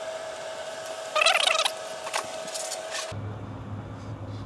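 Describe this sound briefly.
Hand tools clicking and rattling against metal engine parts during reassembly, over a steady workshop hum.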